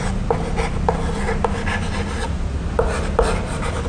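Chalk writing on a chalkboard: a string of short, irregular taps and scratches as letters are written.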